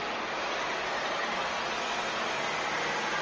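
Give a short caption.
Steady background noise with no distinct bird calls, an even hiss-like wash that does not change.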